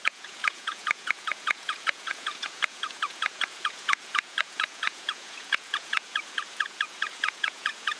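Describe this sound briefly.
A thin stream of water from a spray wand hisses steadily onto soil and a buried metal figure.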